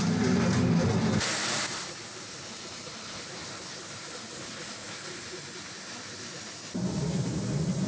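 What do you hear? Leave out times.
Semi-automatic MIG welder crackling and spitting as it lays a bead on sheet steel, over a low hum.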